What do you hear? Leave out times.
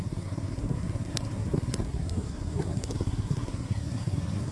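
Motorcycle engine running steadily, heard from the rider's own bike, with a constant low rumble and scattered clicks and rattles from the rough dirt road.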